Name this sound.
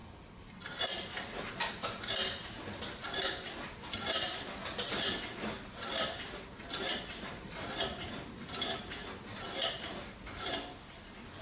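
metal pipe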